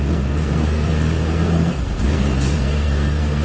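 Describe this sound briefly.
BMW S1000RR's inline-four running at steady revs while cruising.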